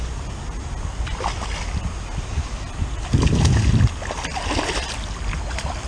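Shallow water sloshing and lapping, with soft scattered splashes and a louder low rumble a little past halfway.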